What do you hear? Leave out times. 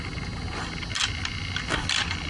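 4-n-2 rattling antlers clacking together in sharp, separate clicks at irregular intervals, about eight in all, used to imitate two bucks sparring.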